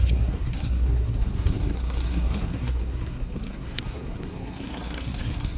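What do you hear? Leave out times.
Wind buffeting the microphone over a steady low rumble on a boat at sea.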